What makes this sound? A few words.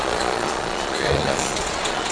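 keyboard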